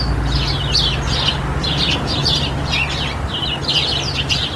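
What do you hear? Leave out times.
Small birds chirping, many short quick calls overlapping without a break, over a faint low hum.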